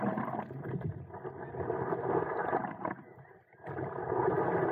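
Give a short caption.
Muffled rushing of wind and water on a camera fixed to the nose of a stand-up paddleboard, with the paddle swishing through the water again and again.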